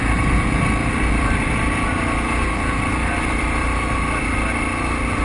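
ATV engine running steadily under load as the machine climbs a hill trail, a low rumble with a steady whine above it.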